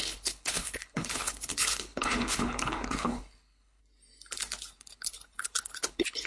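Crinkling and rustling of a foil trading-card booster pack and its cards being handled, then after a brief pause, scissors snipping open the top of a new foil booster pack, with clicks and crinkling.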